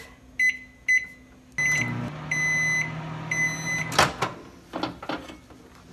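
GE countertop microwave: three short keypad beeps as the time is entered and the oven started, then the oven running with a steady low hum. Two longer beeps sound as the cycle finishes, and the door clicks open a little after four seconds in.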